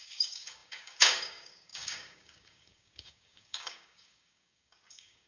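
A key ring with charms jingling as a key turns in a door's deadbolt, then a sharp clack about a second in as the lock and latch release, followed by a few lighter clicks as the door is opened.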